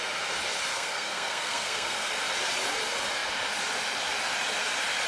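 Ground firework fountains hissing steadily as they spray sparks.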